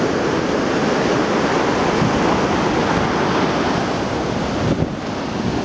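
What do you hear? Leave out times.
Ocean surf breaking and washing up the sand, a steady rush that swells and eases as each wave comes in. Wind buffets the microphone.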